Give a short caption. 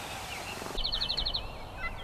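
Turkey yelping.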